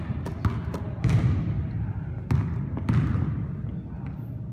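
A basketball being dribbled by a small child on a hardwood gym floor: about five uneven bounces, each echoing in the hall.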